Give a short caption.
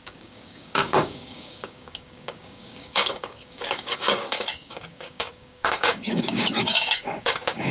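Light metallic clicking and clinking as a Phillips screwdriver turns out the small screws holding a sander's paper clamp.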